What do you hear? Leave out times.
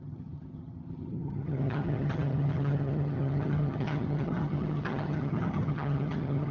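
Indesit IDC8T3 condenser tumble dryer running, with a steady motor hum and irregular light knocks from the turning drum.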